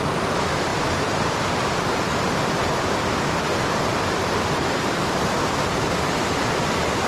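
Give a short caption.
Small rocky trout stream rushing over stones through a riffle: a steady, even rush of water.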